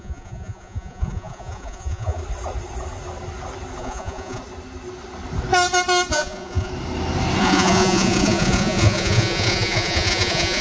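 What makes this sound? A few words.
train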